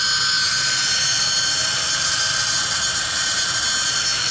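Electric heat gun running on its low setting: a steady rush of blown air with a thin, steady whine from its fan motor.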